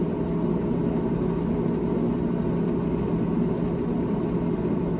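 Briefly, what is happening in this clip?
The evaporator fan of a GE GTH18XCTZRBB refrigerator running with a steady, unchanging drone of several held tones. The owner considers the fan bad.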